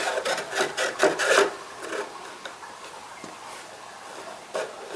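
Wooden dowel handle rubbing and scraping in the holes of a wooden toolbox's end pieces as it is pushed and twisted through, a quick run of short strokes for under two seconds. It then falls faint, with a brief scrape again near the end.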